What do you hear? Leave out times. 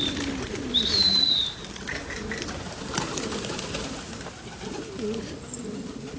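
Doves cooing softly and continuously, in short low repeated notes.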